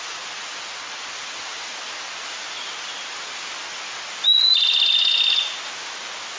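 A flycatcher, the tledekan gunung, gives a single call about four seconds in: a short rising note, then a rapid trill lasting about a second, over a steady hiss.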